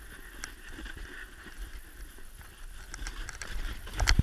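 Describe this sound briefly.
Snowboard sliding over packed snow, a steady hiss and scrape, with wind rumbling on the microphone and clothing brushing against the camera in small clicks.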